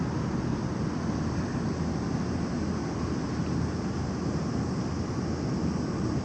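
Steady seaside noise: wind on the microphone mixed with the wash of water at the shoreline, unbroken and even throughout.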